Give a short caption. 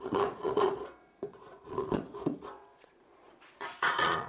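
Hand chisel paring and scraping wood in short groups of strokes with pauses between, cutting a recess so a forged hinge strap sits flush.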